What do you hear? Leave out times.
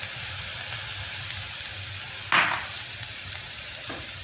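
Softened onions with spice powders and ginger-garlic paste sizzling in oil in a steel pan, a steady hiss.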